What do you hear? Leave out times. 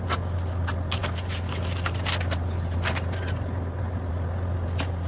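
Steady low hum.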